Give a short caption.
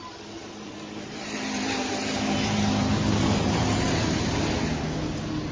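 A motor vehicle passing by.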